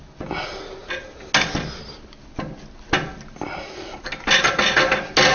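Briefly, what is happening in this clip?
Hand tools and steel parts clinking and clanking on the lever linkage of a Farmall 504's hydraulic spool valves as the control levers are disconnected.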